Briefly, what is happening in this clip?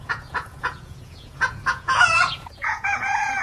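Chickens calling.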